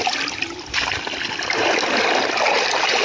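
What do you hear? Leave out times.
Woven bamboo basket being worked through shallow muddy water.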